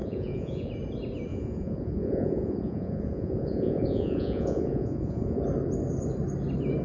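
Birds chirping and singing in many short phrases over a loud, low, rushing outdoor noise that rises and falls, with a faint steady high tone beneath.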